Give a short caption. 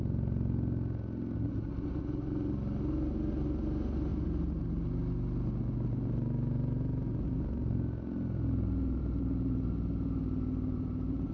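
Suzuki V-Strom 650's V-twin engine running while riding, its pitch rising and falling several times with throttle and gear changes.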